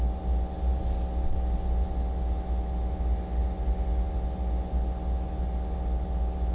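PC cooling fan running steadily at about 1150 rpm, giving a low steady hum with several fixed tones. A single brief knock sounds about one and a half seconds in.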